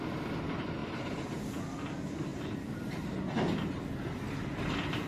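Railway crane running along the track: a steady rumble of wheels on rail with a clack at the rail joints about once a second, one louder clack near three and a half seconds in.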